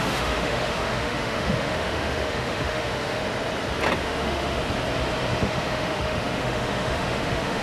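Steady road and engine noise heard inside a moving car's cabin, with a single sharp click about three and a half seconds in.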